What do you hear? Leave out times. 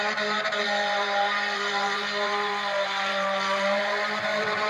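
Compact demolition-derby car engine held at high revs with a steady, high pitch.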